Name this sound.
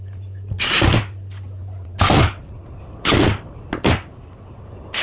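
knock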